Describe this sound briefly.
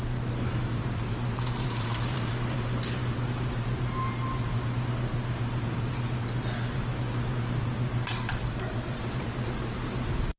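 Steady low hum over a constant background hiss.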